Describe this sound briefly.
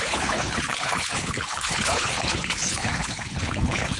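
Shallow rocky stream rushing and splashing over stones, with wind buffeting the microphone as a steady low rumble.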